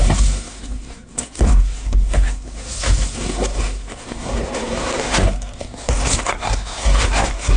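Cardboard shipping box and paper packing being handled as it is opened: rustling, sliding and scraping, with scattered light clicks and one sharp knock about a second in.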